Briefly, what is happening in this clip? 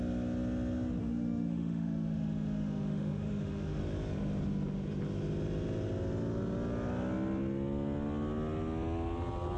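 2017 Aprilia Tuono V4 1100 RR's V4 engine through a Graves exhaust, heard onboard at track speed: the revs climb slowly and fall away again several times as it drives through corners.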